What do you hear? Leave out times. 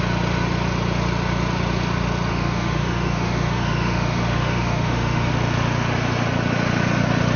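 A small portable gasoline generator runs steadily on the cooling trailer, together with the hum of its misting fans.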